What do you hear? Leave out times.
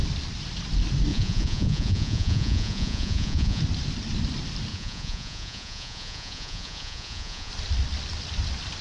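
Steady rain falling with an even hiss.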